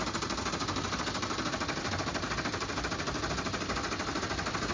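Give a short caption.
Automatic car wash's spinning cloth brushes beating on the windshield and roof, with water spraying over the glass, heard from inside the car.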